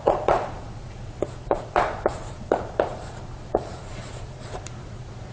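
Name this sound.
tapping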